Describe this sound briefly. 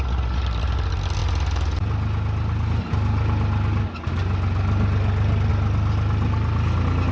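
Eicher 5660 tractor's diesel engine running steadily as it hauls a loaded trolley, a low drone with a few brief dips in loudness.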